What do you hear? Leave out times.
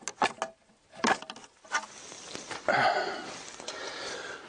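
Hammer blows on a wooden roof board as a broken 2x6 is knocked and pried loose from the cabin eave.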